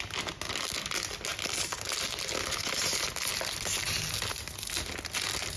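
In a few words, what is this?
plastic packet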